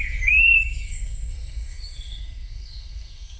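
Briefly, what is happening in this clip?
Forest birdsong.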